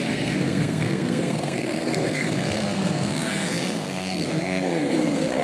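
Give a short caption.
Several small dirt-bike engines racing around a grasstrack circuit. The overlapping engines rev up and down in pitch as the riders accelerate and shift.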